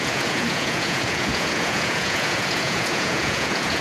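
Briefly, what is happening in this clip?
Light rain falling steadily, an even hiss without breaks: a shower just beginning.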